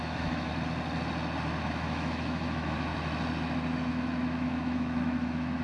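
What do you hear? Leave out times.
John Deere 8400 tractor's six-cylinder diesel engine running.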